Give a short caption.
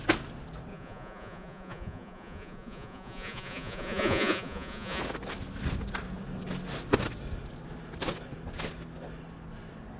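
Irregular knocks, clicks and scraping from roofing work.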